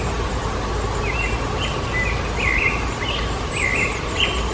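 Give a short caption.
Woodland songbirds.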